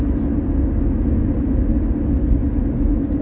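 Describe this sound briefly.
Car driving on a city road: a steady low rumble of tyres and engine, with a few short clicks or knocks.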